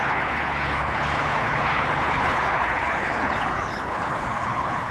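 Steady street background noise, like distant traffic, with a low engine hum in the first two seconds and a few faint high chirps about three seconds in.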